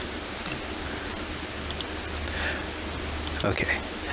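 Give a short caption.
A few computer mouse clicks.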